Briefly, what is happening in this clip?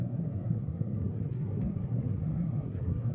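Jet airliner's engines and airframe heard from inside the passenger cabin as the plane rolls along the runway: a loud, steady low rumble with a faint whine above it.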